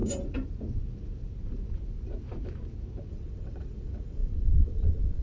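Metallic clicks and clanks of the 1981 Jeep CJ7's driver door being opened, then near the end the engine cranks briefly and fires up, settling into a steady run.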